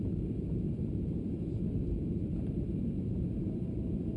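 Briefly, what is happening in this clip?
Steady low rumble of engine and airflow noise inside the cabin of a Boeing 737-800 descending on approach, its CFM56 turbofans at reduced thrust, heard from a window seat over the wing.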